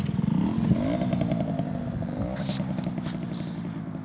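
Youth trials motorcycle engine revving up and back down a few times as the rider works up the slope, growing fainter as the bike moves away.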